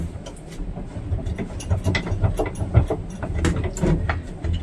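Scattered light clicks and knocks of a tool, its dust-extraction hose and a piece of wood being handled and set up at a workbench vice, at an irregular pace.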